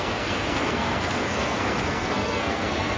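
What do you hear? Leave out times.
Empty double-stack intermodal well cars of a freight train rolling past on a curve: a steady rumble and rattle of steel wheels on rail, with high-pitched wheel squeal coming and going.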